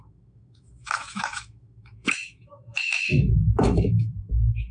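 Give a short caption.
Hands squeezing and pressing slime, giving short scattered sticky crackles and squelches.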